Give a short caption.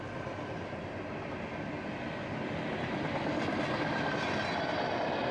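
Norfolk Southern mixed freight train rolling past.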